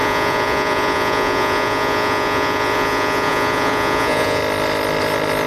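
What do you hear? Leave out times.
Compressor nebulizer running with a steady electric buzz, misting saline for inhalation.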